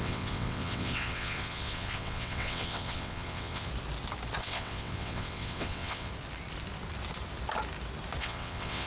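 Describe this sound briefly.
Small kindling fire of wood shavings, split sticks and twigs catching and crackling, with irregular sharp snaps and pops as the wood burns; small birds chirp in the background.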